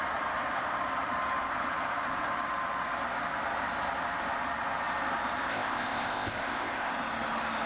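Model train tank cars rolling past close by: a steady rushing rumble of metal wheels on the rails.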